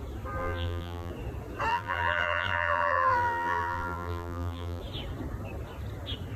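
A rooster crowing once: one drawn-out call starting about one and a half seconds in, falling in pitch at its end.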